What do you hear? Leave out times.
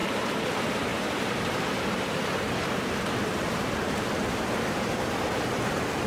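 Plaza fountain's rows of water jets splashing into a shallow pool.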